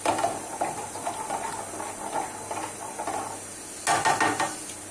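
Wooden spoon stirring melted butter in a small metal pan, a soft scraping, then a quick run of four or five sharp knocks of the spoon against the pan about four seconds in.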